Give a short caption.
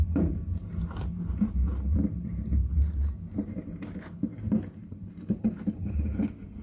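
A metal carbide lamp being handled and turned by hand: scattered light clicks and taps.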